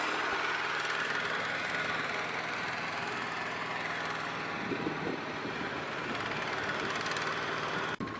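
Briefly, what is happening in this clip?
Single-cylinder diesel engines of two-wheel walking tractors running and clattering as they pull loaded trailers.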